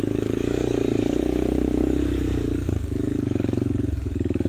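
Dirt bike engine running at low speed on a rough trail, its pitch rising and falling a little with the throttle, with a brief knock about three seconds in.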